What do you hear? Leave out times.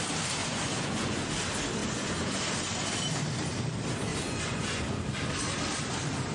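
Horn of a Union Pacific diesel freight locomotive sounding four blasts.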